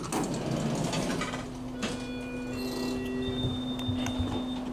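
Elevator running: a steady hum with one low held tone, a sharp knock near the start and a few held higher tones sounding around the middle.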